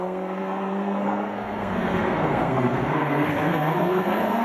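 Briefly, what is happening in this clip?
Rally cars, among them Mitsubishi Lancer Evolutions, driven hard through tarmac bends one after another: engines revving up and dropping back again and again through gear changes, with some tyre squeal.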